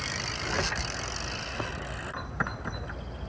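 Steady outdoor background hiss with a few faint light clicks, about a second in and again near the three-quarter mark.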